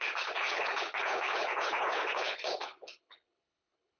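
Audience applauding, dying away after about three seconds into a few last separate claps.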